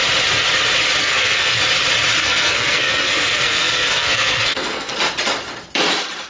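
Kitchen tap running in a steady stream into a pot of raw chicken drumsticks in a stainless steel sink as the chicken is washed, shut off about four and a half seconds in. Then a drawer opening and cutlery clattering.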